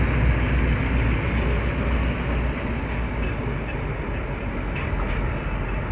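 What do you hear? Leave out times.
Series 661 (EMD G16) diesel locomotive's two-stroke V16 engine running as it hauls a passenger train past.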